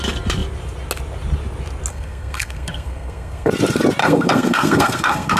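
Raw eggs being beaten briskly with a long metal spoon in a stainless steel bowl: rapid, irregular clinking and scraping of the spoon against the bowl. It starts about halfway through, after a few faint clinks.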